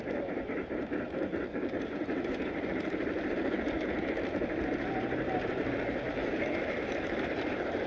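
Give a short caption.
Small-scale model train running along its track, heard from on board: a steady rolling rumble of wheels on the rails.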